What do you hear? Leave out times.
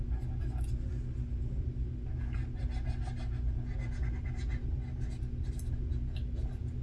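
Cotton swab rubbing and burnishing thin aluminium foil onto a plastic scale-model part, giving faint, irregular scratching and scraping. A steady low hum runs underneath.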